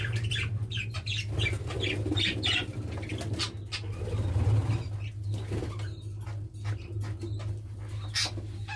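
A flock of budgerigars chattering in an aviary: many quick, scratchy chirps with wing flutters, one sharper call near the end, over a steady low hum.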